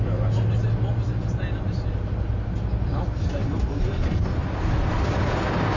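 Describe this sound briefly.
Low, steady hum of an idling coach engine, with faint voices.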